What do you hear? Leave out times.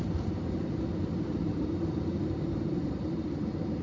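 Airbus A321 cabin noise during a night takeoff roll and climb-out.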